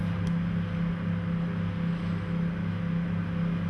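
A steady low hum with an even hiss, the background noise of the room, with one brief click about half a second in.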